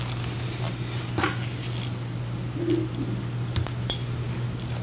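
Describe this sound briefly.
A few sharp clicks of metal surgical instruments, a needle holder and forceps, being handled over a steady low hum.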